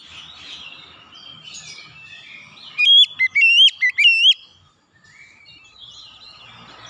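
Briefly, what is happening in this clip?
Oriental magpie-robin (kacer) singing.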